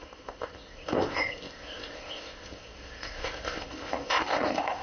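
Hands working parts loose at the front of a VW Rabbit pickup's engine, taking off the timing belt cover: one sharp knock about half a second in, then a run of light clinks and rattles near the end.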